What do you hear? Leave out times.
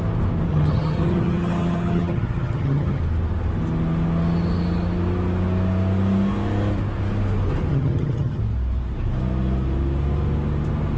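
BMW E46 M3's 3.2-litre straight-six engine heard from inside the cabin while driven on track.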